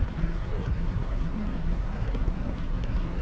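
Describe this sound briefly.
Car travelling at highway speed in the rain: a steady low rumble of road and engine noise with the hiss of tyres on wet pavement.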